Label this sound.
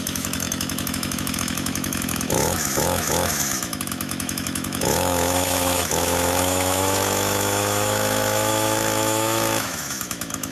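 string trimmer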